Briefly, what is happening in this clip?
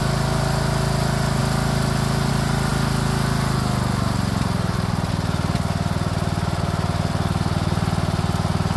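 Craftsman LT3000 lawn tractor engine running at a steady speed.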